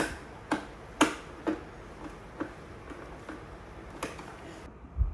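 Sharp plastic clicks, about two a second and uneven, as a screwdriver works screws into the molded plastic panels of a children's playset. A dull low thump near the end.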